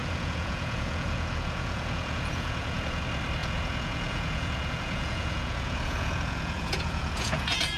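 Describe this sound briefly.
1983 Fendt Farmer 309 LS's 4.2-litre four-cylinder diesel engine running steadily under load while the tractor pulls a two-furrow mounted plough through the soil.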